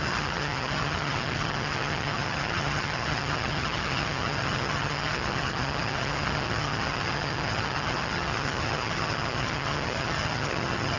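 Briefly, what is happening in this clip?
Single-engine propeller airplane in cruise flight: a steady engine and propeller drone under a constant rush of airflow noise.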